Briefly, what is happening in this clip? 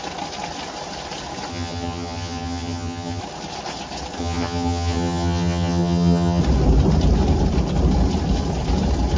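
Heavy rain falling steadily.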